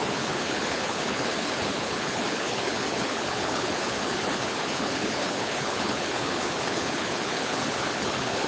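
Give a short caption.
Heavy rain falling steadily on dense forest foliage, a constant hiss of drops on leaves.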